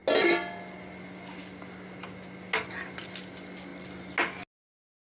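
Steel lid put on a cooking pot with a ringing metallic clang, followed by a few lighter metal clinks.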